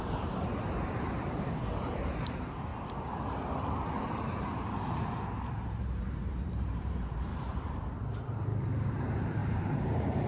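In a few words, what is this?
road traffic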